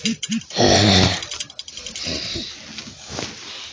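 A boy's loud, raspy groan lasting about half a second, about a second in, after two short vocal blips. Softer rustling of plush toys being handled follows.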